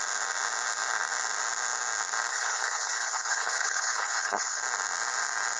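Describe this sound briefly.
Electric arc welding: the arc burns without a break, laying one continuous weld bead on steel, an even steady hiss.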